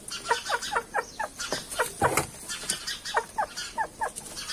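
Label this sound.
chicken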